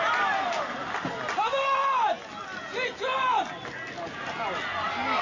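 Players and spectators at a football match shouting over one another, with a long drawn-out shout about one and a half seconds in and another a second later. A man calls "stay, stay" right at the end.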